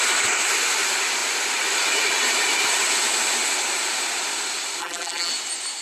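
PKP Intercity passenger coaches rolling past, a steady rush of wheels on rail with one sharper knock about half a second in, fading as the last coach goes by. The sound cuts off abruptly near the end.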